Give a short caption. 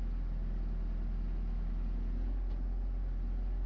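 Caterpillar D5K dozer's four-cylinder diesel engine running steadily, heard from inside the cab as a loud, even low rumble.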